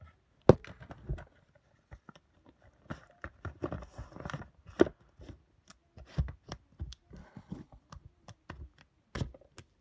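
Plastic DVD cases clacking and knocking against each other as they are pulled out and pushed back along a shelf, in irregular clicks with a little scraping between them.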